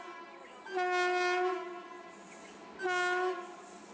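Horn of an approaching WAP-5 electric locomotive sounding two loud blasts on one steady pitch, the first about a second in and the second, shorter, about three seconds in, just after the end of an earlier blast. The train's running rumble grows underneath.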